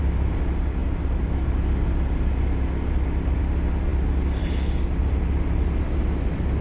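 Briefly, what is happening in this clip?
Royal Enfield 650 parallel-twin motorcycle cruising at a steady speed: a steady engine drone under heavy wind rush on the helmet microphone.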